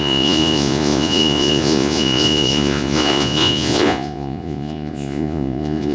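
Tram door-closing warning: a high beep about once a second, four times, then the sliding doors shut with a sharp knock about four seconds in. A steady low hum from the tram runs underneath.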